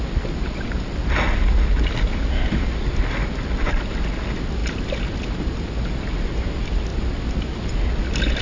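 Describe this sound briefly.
A hooked catfish splashing at the surface and a landing net going into the water beside a kayak: several short, splashy bursts over a steady low rumble.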